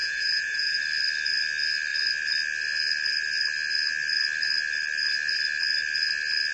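Night chorus of crickets and other insects: several steady, shrill trills at different pitches, with a higher call pulsing a few times a second above them.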